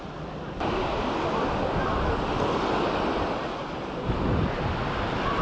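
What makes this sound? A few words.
waves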